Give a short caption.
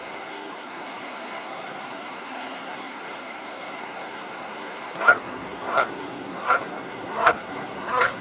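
Canada goose honking in flight.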